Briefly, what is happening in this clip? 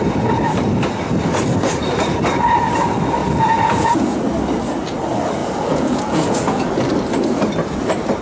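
Two-foot narrow-gauge train carriage running on the rails, heard from on board: a steady rumble of wheels with scattered clicks of the rail joints.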